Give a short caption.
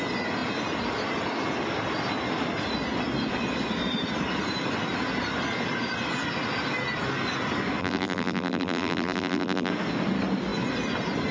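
Intermodal freight train cars rolling steadily past, a continuous rumble and rush of steel wheels on rail, with faint thin wheel squeals at times.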